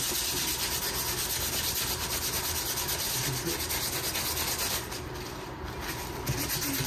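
Brisk, rapid scrubbing of cloth as small car interior trim is wiped clean by hand, with a short break near the end before the strokes start again.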